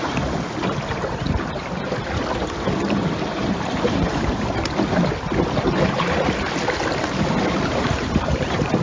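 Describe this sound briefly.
Wind-driven chop splashing and rushing along a Mirror dinghy's hull as it sails, with gusty wind.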